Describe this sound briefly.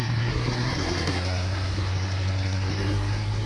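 A 1947 Aeronca Champ's small four-cylinder piston engine and propeller running at low power as the plane taxis on grass.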